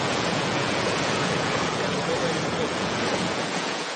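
Boat engines running with a low rumble over the wash of water from the boats' wakes; the engine rumble fades out near the end, leaving the water and a lighter hiss.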